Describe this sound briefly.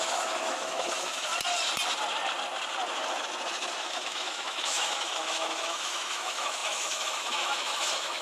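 Steady din of construction machinery during a concrete pour.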